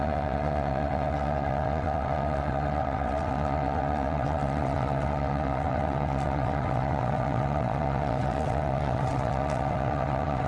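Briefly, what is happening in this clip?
Volvo B9TL double-decker bus's 9.4-litre Volvo D9B straight-six diesel running at a steady pitch.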